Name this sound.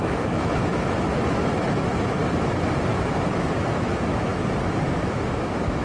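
river rapids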